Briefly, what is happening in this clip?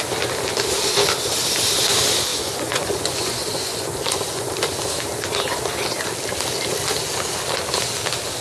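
A plastic zip-top bag crinkling faintly as it is handled and opened, in scattered short crackles.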